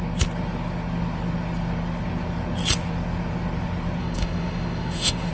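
Flint-wheel lighter being struck: four sharp clicks a second or two apart, the loudest about half a second and two and a half seconds in, over a steady low hum.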